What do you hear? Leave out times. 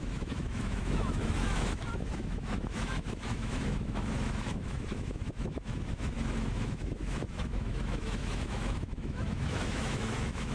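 Wind buffeting the microphone aboard a moving boat, in uneven gusts, over a steady low engine drone and water rushing along the hull.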